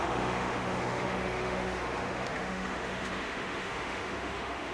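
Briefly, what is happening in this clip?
Steady engine and road-traffic noise.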